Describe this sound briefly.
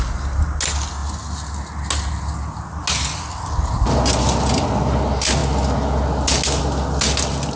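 Machete chopping woody branches: sharp, irregular strikes, about nine in all.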